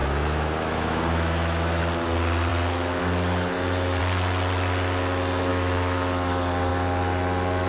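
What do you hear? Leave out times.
Paramotor's two-stroke engine and propeller going to full throttle for takeoff.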